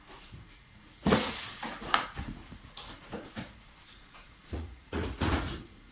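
Cardboard cereal box scraping and crinkling against a tiled floor as an Egyptian Mau kitten wriggles inside it, in several short bursts, the loudest about a second in.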